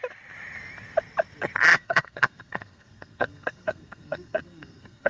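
A man laughing hard with his mouth wide open, mostly without voice: a run of quick, breathy, wheezing gasps, about four or five a second.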